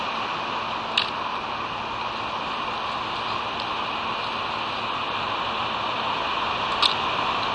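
Steady rushing outdoor noise picked up by a cliff-top eagle nest camera's microphone above the sea, with a few short sharp clicks: one about half a second in and three near the end.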